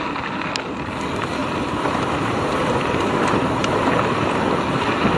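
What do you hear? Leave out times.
Mountain bike rolling down a gravel flow trail, heard from a handlebar-mounted camera.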